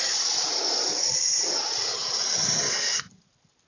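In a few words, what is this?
water spray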